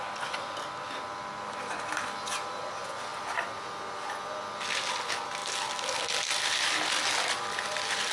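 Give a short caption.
Scissors snipping and cutting through the tape and cardboard of a shipping box, with scattered clicks and scrapes as the flaps are handled.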